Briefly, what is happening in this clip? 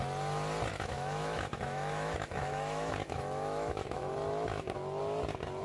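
Twin-turbocharged Corvette Grand Sport V8 held at high revs through a burnout, its pitch bouncing up and down over and over, with many sharp pops and the rear tyres spinning.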